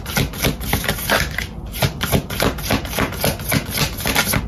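Tarot cards being shuffled by hand: a quick, uneven patter of card clicks, about four a second, that stops shortly before the end.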